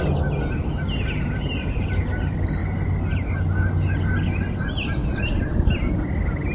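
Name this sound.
train horn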